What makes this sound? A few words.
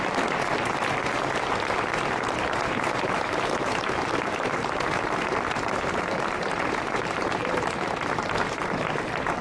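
applause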